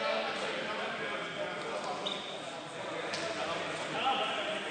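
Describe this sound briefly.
Many young people talking at once in a large, echoing sports hall, with a few sharp knocks of a ball or feet on the floor.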